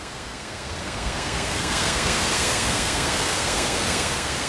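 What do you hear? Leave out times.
Ocean surf.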